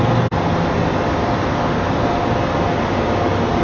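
Steady, even rushing outdoor noise with a faint hum underneath, dropping out for an instant about half a second in.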